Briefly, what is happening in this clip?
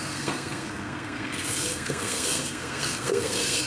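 Coarse salt-and-pepper coating grating and rustling as pieces of pork fat are laid into an enamel pot for dry salting.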